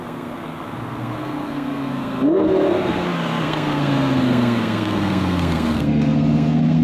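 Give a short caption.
Audi R8 V10 Spyder's V10 engine through its ASG valved exhaust, under way.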